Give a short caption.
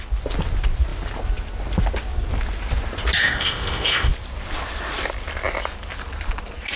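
Pruning shears snipping thin birch twigs.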